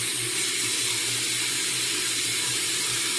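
Water from a bathroom tap running steadily into the sink, an even rushing hiss, with a faint low hum underneath.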